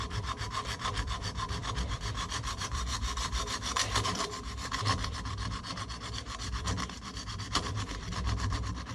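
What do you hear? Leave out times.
Round chainsaw file rasping in quick, steady strokes over the solder patch on a brass carburetor float, taking off excess solder so that the repaired float is lighter.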